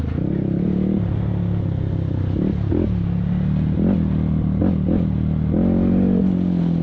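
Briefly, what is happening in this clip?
A vehicle engine running, its pitch rising and falling several times as it speeds up and slows.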